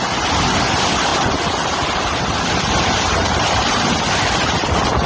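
Hurricane wind with driving rain blowing steadily, a dense rushing noise that swells slightly now and then, buffeting the phone's microphone.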